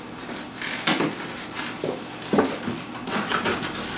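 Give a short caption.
Cardboard cereal box being pushed, gnawed and carried about by a small dog, scraping and crinkling in irregular scuffs and taps.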